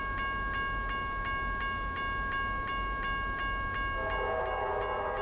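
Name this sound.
crossing bell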